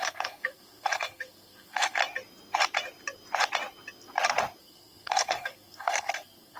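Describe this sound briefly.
A large hot glue gun being pumped to lay glue along wine corks.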